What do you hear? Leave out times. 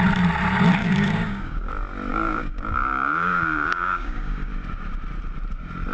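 Honda CRF motocross bike's single-cylinder four-stroke engine under hard riding, its pitch rising and falling again and again as the rider accelerates, shifts and backs off.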